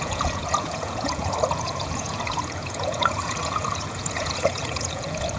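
Stream water flowing and gurgling, heard through a camera submerged in the stream: a steady rush with many small bubbling blips.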